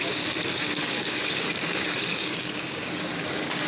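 Chicken pieces sizzling in spiced oil and ghee in a frying pan as they are sautéed in the masala: a steady crackling hiss with a faint click near the end.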